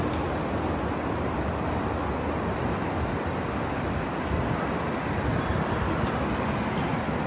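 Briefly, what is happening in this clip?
Steady city street traffic noise: an even wash of cars and other vehicles running past, with a few faint ticks and clicks.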